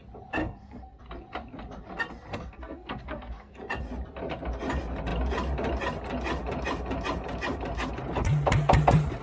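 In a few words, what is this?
clicking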